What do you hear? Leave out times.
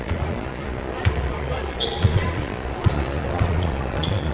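A basketball being dribbled on a hardwood gym floor, repeated thumps under the indistinct voices of spectators and players echoing in the gym.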